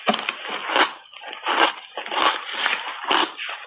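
Crunchy shaved ice coated in matcha powder being chewed, with a crisp crunch roughly every half second.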